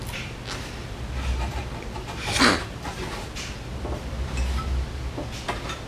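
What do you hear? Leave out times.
Scattered brief rustles, scrapes and taps of gloved hands handling a car's fender lip and tyre, over a faint low steady hum.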